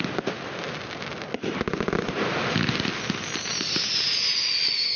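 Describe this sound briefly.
Professional firework display.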